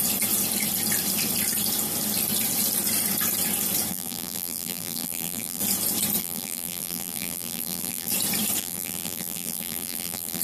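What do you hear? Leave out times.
Reef aquarium water circulating: faint, steady trickling and dripping over a low, even hum.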